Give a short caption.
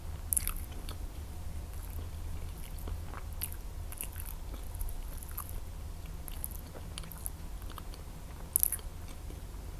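A person chewing and biting food close to the microphone: steady muffled chewing with scattered short, sharp mouth clicks and smacks, the sound of eating a grilled chicken meal.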